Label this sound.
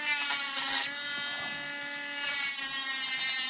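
rotary engraver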